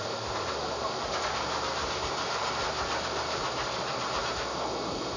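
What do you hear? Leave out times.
High-velocity pet dryer blowing a steady rush of air through its hose and nozzle onto a wet St. Bernard's thick coat.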